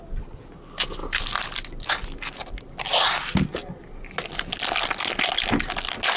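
Clear plastic card sleeves and packaging crinkling and rustling as gloved hands handle trading cards: a run of short crackles that grows denser over the second half.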